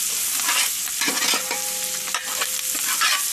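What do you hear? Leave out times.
Cumin seeds, black pepper and curry leaves sizzling and crackling in hot ghee as a tadka fries, with a steady hiss and many small pops.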